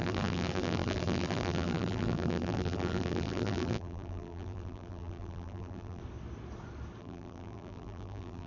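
Loud steady rushing noise of a firefighting water stream with a low engine drone underneath. About four seconds in it cuts off abruptly to a much quieter steady low rumble.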